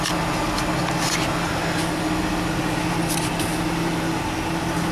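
Ford Taurus 3.0L V6 running at a steady idle, heard from inside the cabin as an even hum, with a few light clicks, while the steering wheel is turned to bleed air from the power steering system.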